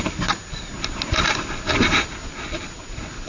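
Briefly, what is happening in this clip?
Handling of a fishing rod and spinning reel: a few scattered sharp clicks and knocks.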